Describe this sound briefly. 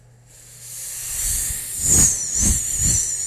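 Long drawn-out whispered "sss" hissing close into a microphone, two long hisses with a short pause between them, with soft low puffs of air against the mic.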